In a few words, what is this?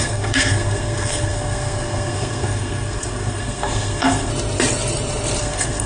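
stirring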